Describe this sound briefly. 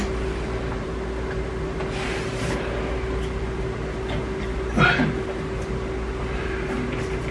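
A steady low hum with a faint constant tone, broken by a few faint knocks and rustles of handling.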